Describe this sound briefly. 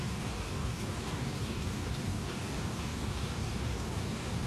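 Steady rain falling, with a few drops ticking close by.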